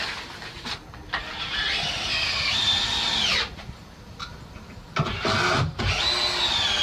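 Power drill driving long screws into timber roof framing: two runs of a motor whine, each about two seconds, the pitch climbing under load and dropping away as the drill stops. About halfway through, a short, loud burst of noise.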